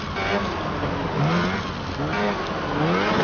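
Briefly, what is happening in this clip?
Several racing snowmobile engines revving, each one's whine rising as it accelerates and dropping as it backs off. The sleds overlap one another as they take the corner and the jump.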